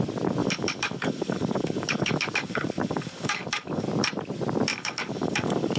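Wooden mallet striking a wood chisel as it cuts a notch into a board: a quick, uneven run of sharp knocks.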